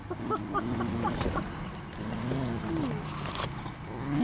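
Small dog yapping: a quick run of short, high yips in the first second, then a few longer, wavering calls.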